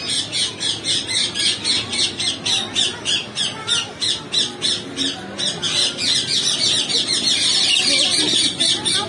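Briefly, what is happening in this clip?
A dense chorus of birds calling from the trees.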